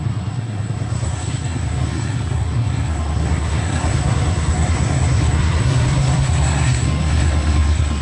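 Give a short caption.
Korail diesel locomotive hauling a passenger train.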